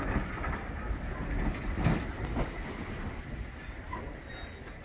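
Railway passenger coaches rolling past along a platform: a low rumble of wheels on rails, with a high-pitched squeal from the wheels. The squeal comes in about half a second in and is strongest in the second half, along with a few sharp clicks.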